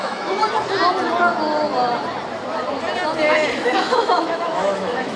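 Speech: women talking into handheld microphones, with overlapping chatter.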